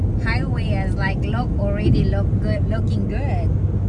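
Steady road and engine noise inside a car moving at highway speed, with people talking over it.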